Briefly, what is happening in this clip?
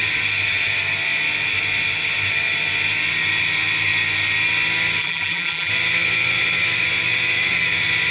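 Snowmobile engine running at a steady trail-cruising speed, its pitch drifting slightly up and down, with a steady hiss of track and wind noise.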